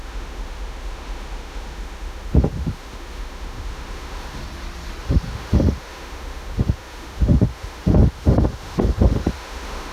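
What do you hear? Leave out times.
Wind blowing across the microphone over a steady low rumble and hiss.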